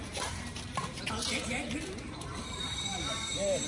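Two sharp smacks of badminton rackets striking a shuttlecock, about half a second apart within the first second, the first the louder; players' voices call out after them.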